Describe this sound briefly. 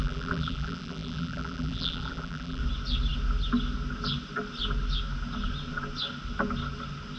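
Small birds chirping over and over in short, falling notes, over a steady background hum and a low rumble, with a few faint clicks.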